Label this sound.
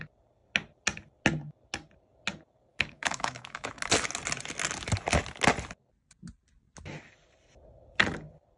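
food on platter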